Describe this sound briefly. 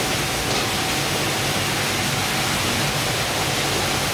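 Steady machinery noise of a shipboard fish-processing line, with conveyors and processing machines running as a constant hiss and hum and a faint steady tone.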